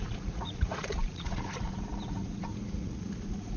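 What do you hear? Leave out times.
A small bass being reeled to the boat and lifted from the water.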